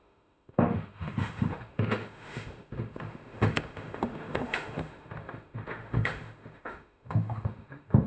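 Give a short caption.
Hands pressing and patting bread dough into a metal loaf tin.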